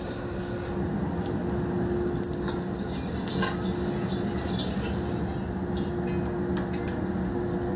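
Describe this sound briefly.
Busy Chinese-restaurant kitchen during wok cooking: a steady hum with scattered metal clinks and scrapes of utensils against pans.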